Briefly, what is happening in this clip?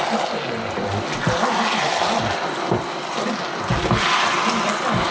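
Cooked black glutinous rice being stirred and folded through thick coconut-sugar syrup in a wok with a silicone spatula and a wooden spoon. The sound is wet and sticky, with many short knocks and scrapes of the utensils against the pan.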